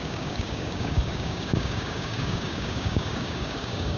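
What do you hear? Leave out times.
Hailstorm: hailstones pelting a wet paved lane in a steady dense clatter, with sharper single hits standing out here and there.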